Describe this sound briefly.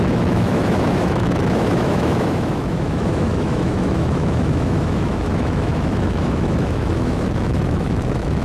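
Ultralight trike's propeller engine running steadily in flight, mixed with heavy wind buffeting the microphone.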